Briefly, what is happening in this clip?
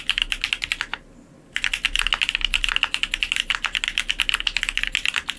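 Fast, continuous typing on an F1-8X custom mechanical keyboard with Krytox 205g0-lubed Gateron Cap V2 Gold Yellow linear switches, GMK keycaps, an aluminium plate and Poron case foam: a dense run of keystrokes.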